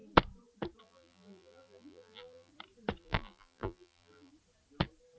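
Several sharp knocks and taps right at the microphone, about seven, the loudest about half a second in, from a baby's hands bumping the webcam. Faint soft voice sounds run between them.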